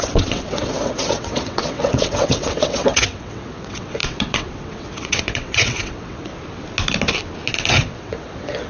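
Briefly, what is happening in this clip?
A knife cutting and scraping through a northern pike on a plastic cutting board while filleting: irregular short slicing, scraping and clicking strokes, with quieter stretches in between.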